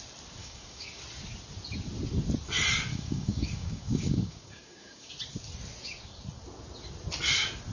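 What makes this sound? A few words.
breathing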